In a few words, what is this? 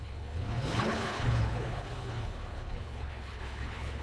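car exhaust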